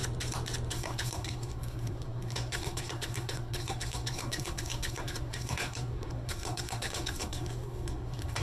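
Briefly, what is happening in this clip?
A deck of oracle cards being hand-shuffled: a rapid patter of card edges clicking and slapping, in spells with short pauses between, over a steady low hum.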